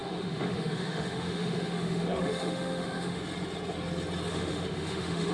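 Sany hydraulic excavator's diesel engine running steadily as the machine works on a rock pile, with a short knock about two seconds in.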